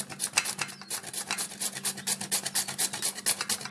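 A carrot being grated on a plastic hand grater: quick, even rasping strokes, about seven a second.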